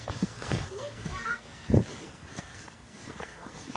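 Footsteps on wet, muddy grass, with a few short high-pitched voice sounds about a second in and one louder thump about two seconds in.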